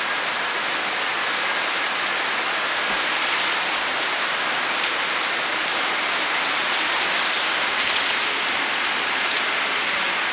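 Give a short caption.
Heavy rain pouring down: a steady hiss, with scattered sharp taps of drops striking nearby surfaces.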